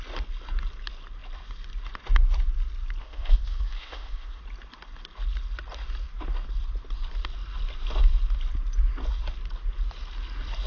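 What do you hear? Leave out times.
Wind buffeting the microphone in gusts, with small waves splashing and slapping against a windsurf board's hull as it moves through choppy water.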